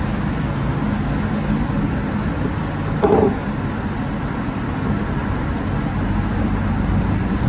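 Steady low background noise, with one short sharp knock a little over two and a half seconds in as the phone's battery pack is set down on a wooden table. The knock is the loudest sound.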